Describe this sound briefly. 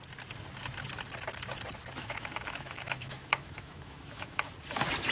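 New spark plug being threaded by hand into the spark plug tube: faint, irregular small clicks and scrapes of metal and gloved fingers.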